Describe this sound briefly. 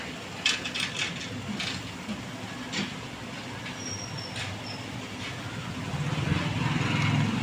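A few sharp knocks and clatters.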